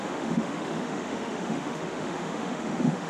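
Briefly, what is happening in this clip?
Fast river current rushing steadily over rapids, close to the microphone, with a few short soft knocks.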